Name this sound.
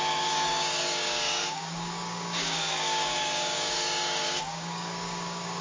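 bench buffer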